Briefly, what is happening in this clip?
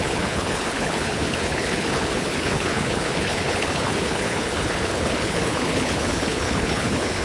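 Heavy rain pouring steadily onto leaves, paving and a wet tabletop, with runoff streaming off a roof edge.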